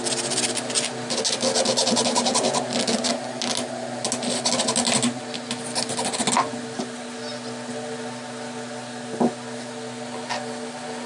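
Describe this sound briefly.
Clear plastic pen barrel being cut through with a thin blade.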